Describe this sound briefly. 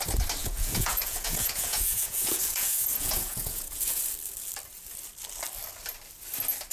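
Plastic wrapping crinkling and a cardboard box rustling and scraping as a plastic-wrapped, foam-packed stainless steel electric brewing unit is lifted out of its box, with scattered knocks and clicks throughout.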